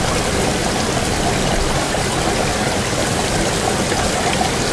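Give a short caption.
Steady rushing of flowing water from a mountain river.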